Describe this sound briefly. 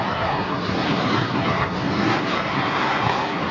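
Jet engine of an F-16 fighter flying past, a loud, steady rushing noise whose tone wavers and shifts as the jet crosses overhead.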